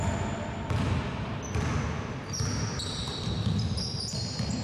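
Basketball dribbled on a hardwood gym floor, bouncing over and over, with short high squeaks of sneakers on the floor from about halfway through.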